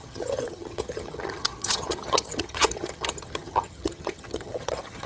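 Close-miked chewing of a toasted bakery pastry with a crisp crust: faint, irregular crunches, about three a second.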